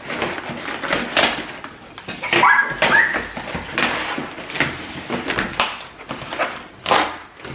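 Cardboard box and its brown paper wrapping being torn open and rustled by hand, a run of crackling rips. About two and a half seconds in, a small child gives a short, high-pitched vocal sound.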